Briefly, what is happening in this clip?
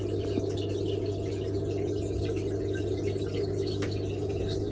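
Aquarium filter equipment running steadily in a small goldfish tank: a constant low hum with faint bubbling water.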